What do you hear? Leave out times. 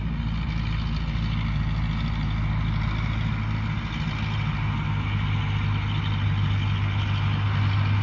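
Rice combine harvester and tractor engines running steadily in a field, a low, even drone.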